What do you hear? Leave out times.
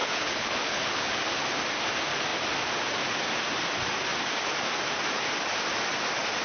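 Partly frozen waterfall: falling water rushing steadily into the pool below its ice columns.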